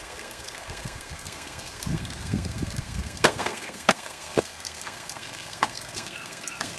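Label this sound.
wood knock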